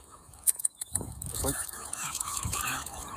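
A leashed dog making short, low vocal sounds, not barks, as it strains and lunges toward cats, with a sharp click about half a second in.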